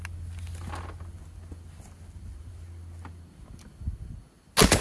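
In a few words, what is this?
machine gun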